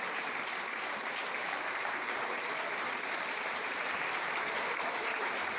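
Large audience applauding, a dense, steady clapping that holds at an even level.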